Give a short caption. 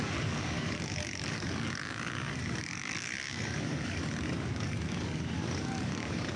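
Many dirt-bike engines running at once, making a loud, steady din from a large pack of trail bikes.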